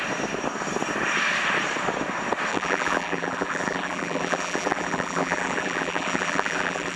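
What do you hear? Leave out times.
Boeing Jetfoil's gas turbines running at low power as the hydrofoil ferry manoeuvres hullborne into its berth: a steady rushing noise with a thin high whine over it.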